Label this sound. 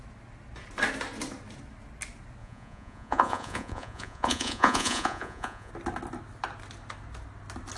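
clicking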